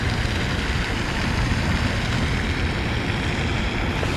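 Steady rushing noise with a low, fluttering rumble: wind blowing across the microphone outdoors, with no distinct events.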